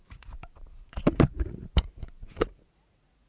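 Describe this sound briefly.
Radio-controlled truck driving over rough ground.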